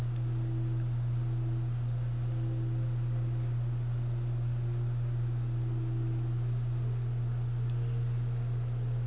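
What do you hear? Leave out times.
A steady low hum at an even level.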